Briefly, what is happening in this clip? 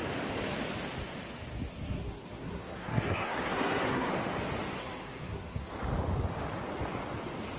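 Black Sea surf breaking on a fine pebble beach.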